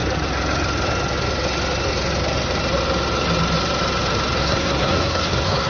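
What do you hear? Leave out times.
Seat Ibiza's 1.2 three-cylinder petrol engine (code CGPA) idling steadily, heard close up in the engine bay, with a faint steady whine over the running.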